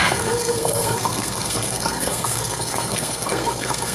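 Mutton and potato curry simmering in a pot, a faint bubbling, with one short knock right at the start.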